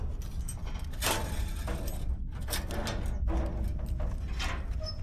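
Keys rattling and the metal lock and bolt of a barred cell door clanking as the door is unlocked and opened: a run of irregular clicks and rattles over a steady low hum.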